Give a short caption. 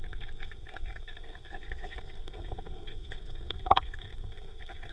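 Water sloshing and gurgling over a steady low rumble.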